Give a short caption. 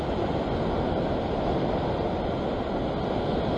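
Steady wash of sea waves surging over the rocks, with wind on the microphone.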